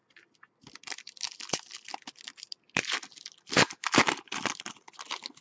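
A 2013-14 Panini Elite basketball card pack being torn open by hand: its wrapper rips and crinkles in a run of irregular crackles starting about half a second in, loudest in the middle.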